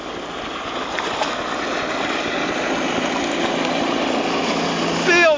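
Motorboat engine running across the water, growing gradually louder, with a low steady hum coming in during the second half.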